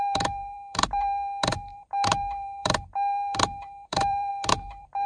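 Lexus RC headlight switch stalk clicking sharply as it is turned on and off again and again, about every half second, to enter the fuel-level click count for headlight-leveling initialization. Over the clicks the car sounds a single-tone warning chime about once a second, each chime fading out.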